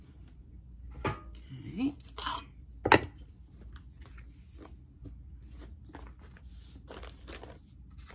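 Flat wooden tarot card stands being handled and set down on a cloth-covered table, with one sharp knock about two and a half seconds in, then light taps and rustling as they are slid into place.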